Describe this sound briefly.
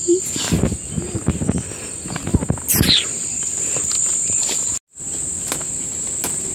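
Insects giving a steady high-pitched trill, with scattered knocks and rustles from footsteps and handling in the vegetation.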